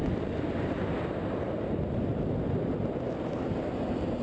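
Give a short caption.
Audi race car's engine running hard with revs rising and falling as it is driven around an ice track, heard through a roof-mounted camera with heavy wind rumble on the microphone.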